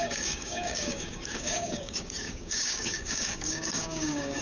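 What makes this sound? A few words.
fish scaling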